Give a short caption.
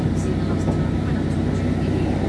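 Class 150 Sprinter diesel multiple unit heard from inside the passenger saloon: its underfloor Cummins diesel engine running steadily under power, with the rumble of the wheels on the track as the train gets under way.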